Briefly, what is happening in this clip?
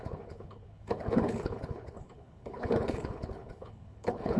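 Briggs & Stratton Classic push-mower engine being pull-started.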